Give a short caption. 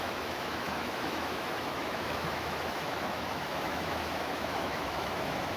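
Steady rush of a fast-flowing river running over rocks and small rapids.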